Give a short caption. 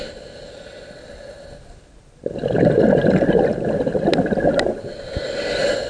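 A scuba diver breathing through a regulator underwater.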